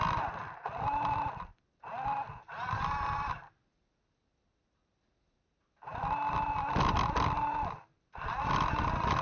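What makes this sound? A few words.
RC car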